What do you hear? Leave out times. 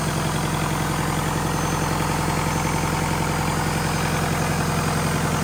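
Rebuilt Doosan D34P four-cylinder common-rail diesel engine running at a steady speed on its test run after rebuild.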